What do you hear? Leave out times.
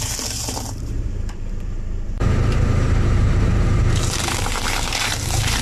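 A car tyre rolling over and crushing brittle objects: two stretches of crackling crunch.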